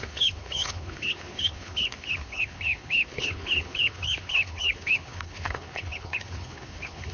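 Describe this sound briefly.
Ducklings peeping in runs of rapid, short, high-pitched calls.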